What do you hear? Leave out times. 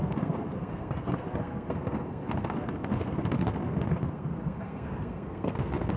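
Aerial fireworks bursting in a rapid, dense barrage of bangs and crackles over a deep rumble.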